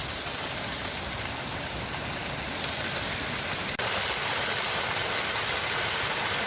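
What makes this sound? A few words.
waterfall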